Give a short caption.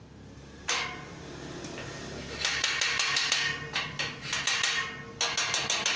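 Hollow square steel tubes clanking and knocking as fence balusters are set against a steel spacer block and tapped into place, with short bursts of crackling from stick-welding tack welds.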